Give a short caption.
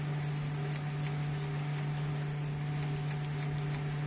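CNC bangle-cutting machine running steadily.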